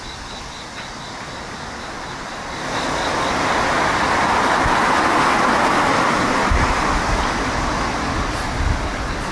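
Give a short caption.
Road traffic: cars passing on the street beside the sidewalk.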